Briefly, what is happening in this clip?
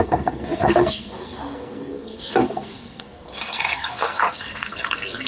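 Clinks and knocks of metal as a stainless steel bottle is opened and a stainless steel camping mug is handled.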